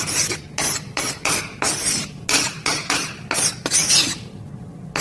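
Chalk writing on a blackboard: about a dozen sharp taps, each followed by a short scratchy stroke, in an irregular rhythm with a brief pause near the end.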